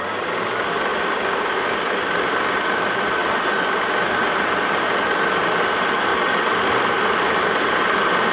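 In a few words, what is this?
film projector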